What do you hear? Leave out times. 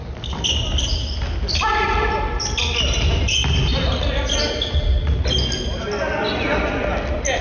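Basketball game play on a hardwood gym floor: the ball bouncing, sneakers squeaking in short high-pitched chirps, and players calling out to one another, all in a large echoing hall.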